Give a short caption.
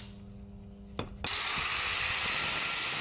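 Handheld angle grinder cutting metal in three runs.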